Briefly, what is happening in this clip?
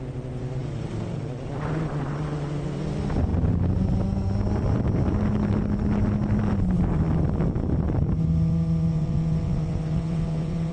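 Blade 350 QX quadcopter's four electric motors and propellers buzzing, heard up close from the onboard camera in flight. The pitch shifts as the throttle changes.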